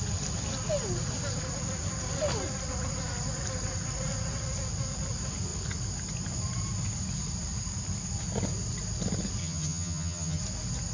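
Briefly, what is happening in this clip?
Insects droning steadily in two high, even pitches over a low steady rumble, with a few short falling squeaks now and then.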